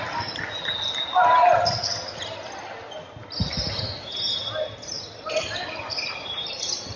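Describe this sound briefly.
Basketball being dribbled on a hardwood court, with players and onlookers calling out now and then, echoing in a large gym.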